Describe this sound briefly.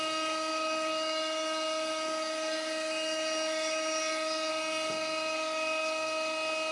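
The hydraulic drive of a coil shaping press runs with a steady pitched whine while the press forms the windings of a water pump motor stator.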